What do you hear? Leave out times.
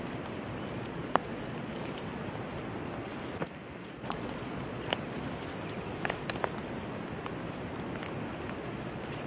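Cape pangolin foraging: scattered, irregular sharp clicks and scratches from its digging and moving over ground litter, over a faint steady hiss.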